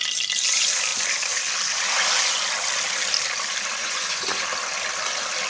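Hot jaggery water being poured into hot ghee in a metal karahi, a steady rush of pouring and sizzling as the fat bubbles up, thickening about half a second in.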